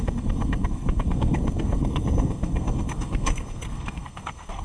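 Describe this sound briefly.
Bicycle rolling over a rough dirt track.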